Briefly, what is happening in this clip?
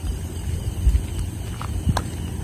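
Footsteps walking along a path between rice paddies, a few scattered taps over a steady low rumble. A thin, steady high drone of night insects runs throughout.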